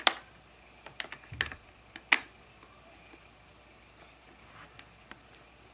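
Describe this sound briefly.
Hard plastic toy parts clicking and clacking as figures and pieces are handled on a Fisher-Price Imaginext Batman Command Center playset.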